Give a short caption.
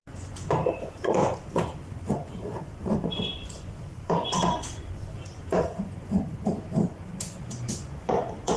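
A screwdriver working out the screws around the edge of a centrifuge's base plate.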